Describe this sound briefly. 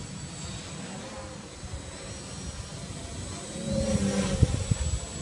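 Quadcopter drone on an S500 frame, its motors and propellers whirring steadily in flight, heard over ragged low wind rumble on the microphone.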